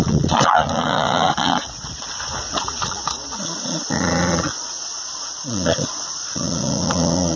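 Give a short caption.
A dog growling in repeated stretches that start and stop abruptly.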